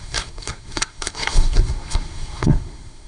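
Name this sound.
playing cards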